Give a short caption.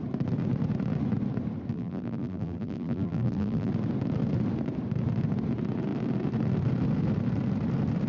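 Fireworks display overhead: a dense, continuous barrage of shell bursts and crackling, the booms running into one another with only brief lulls.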